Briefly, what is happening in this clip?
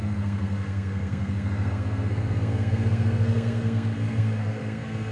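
Honda Today 50 cc scooter's single-cylinder four-stroke engine while riding, heard from inside its under-seat storage compartment.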